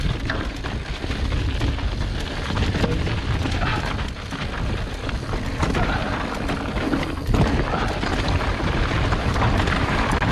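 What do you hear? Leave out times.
Mountain bike riding over rocky desert singletrack: tyres crunching on loose stones and gravel, with many small knocks and rattles from the bike over the bumps. Heavy low wind rumble on the bike-mounted camera's microphone.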